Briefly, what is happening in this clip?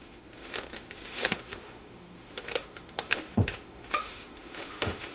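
Plastic cling wrap being pulled, crinkled and stretched over a glass mixing bowl: a long run of irregular sharp crackles and rustles, with a few soft knocks of the bowl being handled.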